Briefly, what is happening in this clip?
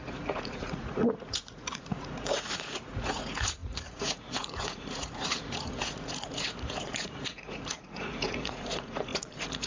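Close-miked biting and chewing of BHC fried cheese balls: a run of irregular crisp crunches from the fried crust.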